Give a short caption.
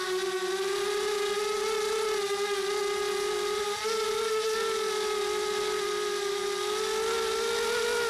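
Electric motors and propellers of a small FPV model aircraft, picked up by its onboard camera: a loud, steady, high hum that wavers slightly up and down in pitch as the throttle shifts.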